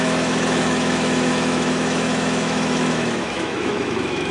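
Honda H4518 hydrostatic lawn tractor's engine running just after being started, sounding as it should. About three seconds in its steady note drops away to a rougher, lower running sound.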